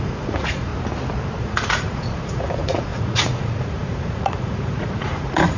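Scattered light clicks and taps, with two sharper clicks near the end, over a faint low hum.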